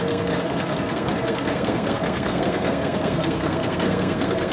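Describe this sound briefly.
CY-B450 sharp-bottom paper bag making machine running at production speed: a rapid, even mechanical clatter that holds steady throughout.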